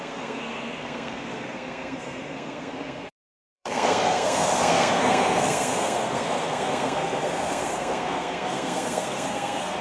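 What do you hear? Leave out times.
Bombardier T1 subway train running along an underground station platform, wheel and traction-motor noise with steady whining tones, growing slightly louder.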